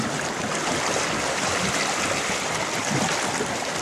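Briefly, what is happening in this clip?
River water sloshing and splashing against the side of a boat and through a landing net holding a salmon, a steady wash that swells and fades.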